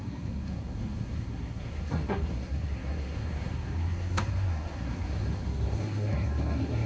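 Steady low rumble of road traffic, with faint voices in the background and a few short clicks.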